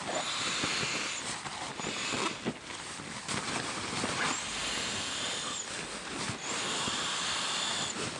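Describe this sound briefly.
An inflatable sleeping pad being inflated.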